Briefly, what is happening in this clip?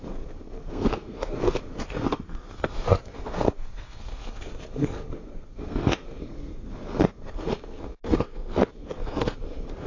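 Shaved ice being bitten and chewed, picked up close by a clip-on microphone: a dense, continuous run of sharp crunches and crackles.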